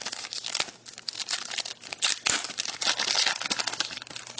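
Shiny plastic-foil wrapper of a 2011 Donruss Elite football card pack being torn open and crinkled by hand, a dense, loud crackling.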